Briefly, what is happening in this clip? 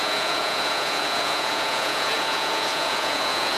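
PVC foam board production line machinery running: a steady, loud mechanical noise with a constant high whine and a few fainter steady tones beneath it.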